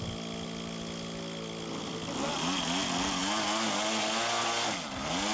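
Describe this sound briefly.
Engine of a large RC model airplane idling steadily.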